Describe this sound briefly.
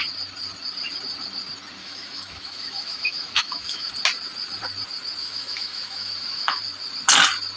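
A cricket chirps steadily in the background over a faint low hum.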